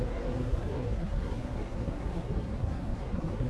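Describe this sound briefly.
Steady low rumbling room noise.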